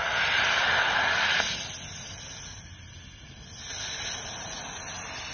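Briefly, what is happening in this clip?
A few sharp clicks of a steel tool bit being handled at a bench vise.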